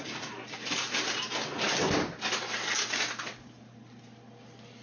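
Kitchen freezer being opened and searched: a door opens and shuts amid rustling and several knocks, the loudest thump about two seconds in, then it falls quiet.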